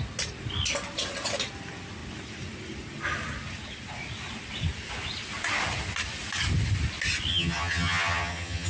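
Shellfish shells clicking and clacking as they are handled by hand, knocking against each other and a steel bowl. There are two clusters of sharp clicks, about half a second in and again from about five and a half to seven and a half seconds in.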